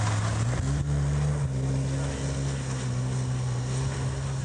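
Opel rally car's engine running hard at high revs, its note stepping up about a second in and then holding steady.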